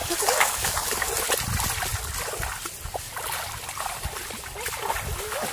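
Feet wading and splashing through shallow, ankle-deep water, with a few short, faint calls in the background.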